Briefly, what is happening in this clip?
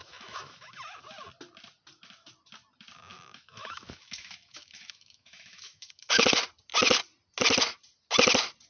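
Airsoft guns firing during a skirmish.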